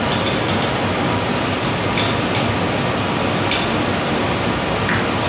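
A steady rushing noise throughout, with scattered light clicks of a small metal hand tool picking at a threaded pipe fitting in a wall water outlet, about six clicks, the sharpest near the end.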